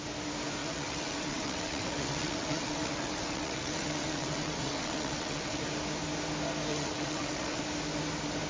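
A steady hum holding one constant low tone over even hiss.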